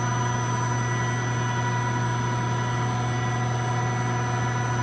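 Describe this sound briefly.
Mori Seiki Duracenter 5 CNC vertical machining center running under power, its spindle spinning with a steady high whine over a low hum.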